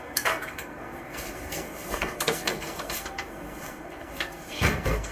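Small metal clicks and knocks as a diamond cutting blade and its flange are handled and fitted onto an angle grinder's spindle, with a louder thump about four and a half seconds in.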